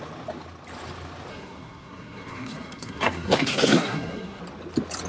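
Rope and hands rustling and knocking against deck fittings as a mooring line is handled on a yacht, loudest about two and a half to three and a half seconds in. Under it run a steady low hum and water trickling, with a few sharp clicks near the end.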